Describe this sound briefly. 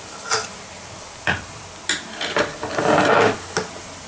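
Plastic K'nex rods and connectors clicking as they are snapped together by hand: scattered sharp clicks.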